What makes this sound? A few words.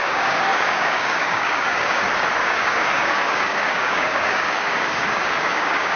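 applause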